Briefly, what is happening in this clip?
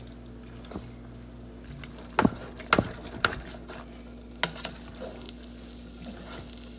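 A wooden spoon stirring a stew in a metal pot, with scattered knocks and scrapes against the pot.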